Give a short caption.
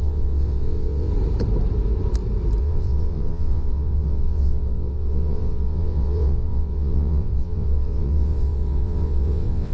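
Wind rumbling steadily on the microphone of an action camera on a racing bicycle at speed, with a few brief clicks and rattles now and then.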